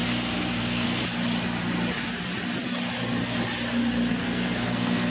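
Boat engine running at a steady pitch: a low drone with a constant hiss over it.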